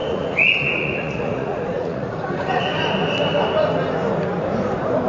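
Wrestling referee's whistle blown in three long blasts, the middle one lower and loudest, stopping the action on the mat so the wrestlers are stood up. Murmur of a crowd in a large hall runs underneath.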